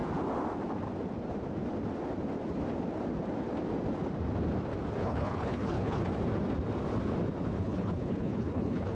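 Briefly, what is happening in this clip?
Rigid inflatable boat's engine running steadily under way, a low hum under the rush of water along the hull and wind buffeting the microphone.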